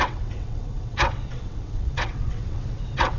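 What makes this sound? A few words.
clock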